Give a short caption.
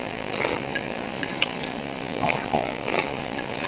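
Scattered light clinks and scrapes of a metal spoon against a ceramic plate during a meal, over a steady low hum.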